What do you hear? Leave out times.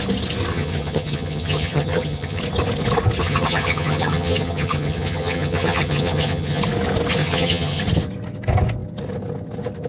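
Water running.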